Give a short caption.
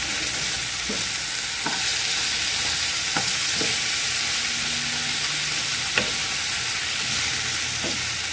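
Diced potatoes, sliced wieners, peppers and tomato sizzling steadily in a frying pan while a spoon stirs them.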